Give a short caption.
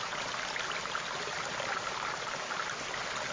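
Small stream babbling over rocks: a steady, unbroken rush of running water with fine splashes.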